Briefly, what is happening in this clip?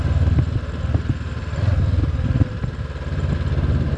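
Honda CB500X parallel-twin engine running steadily as the motorcycle rolls slowly along a dirt track.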